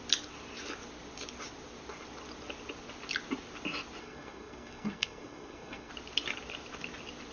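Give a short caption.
Close-miked chewing of a mouthful of pizza and tomato: irregular wet mouth clicks and smacks, a dozen or so spread unevenly, over a faint steady room hum.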